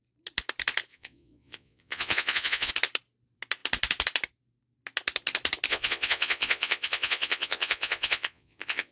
Sound effects > Other
TOONShake-Samsung Galaxy Smartphone, CU Teeth Chattering Nicholas Judy TDC
Teeth chattering. Recorded at Dollar Tree.
Phone-recording, teeth, chatter